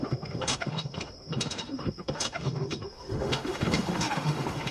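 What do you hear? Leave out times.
Rusty metal hand pump being worked: a run of irregular creaking, ratcheting clicks from the handle with each stroke.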